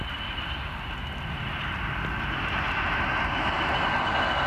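English Electric Class 40 diesel-electric locomotive running light engine. Its 16-cylinder turbocharged diesel gives a low rumble under a steady high turbocharger whistle, growing louder as it approaches.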